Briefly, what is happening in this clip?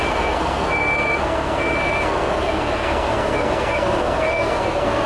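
Boatyard travel lift running: a steady engine rumble with its warning beeper giving a high beep over and over at an even pace.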